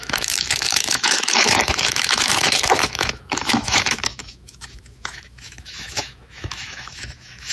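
Foil trading-card booster pack wrapper being torn open, with crackling and crinkling for about three and a half seconds. After that come faint, scattered rustles as the cards are handled.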